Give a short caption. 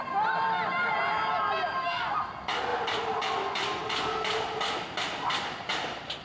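Pots and pans being banged in a panelaço protest.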